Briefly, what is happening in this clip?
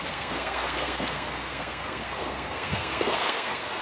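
Shallow creek water rushing over gravel.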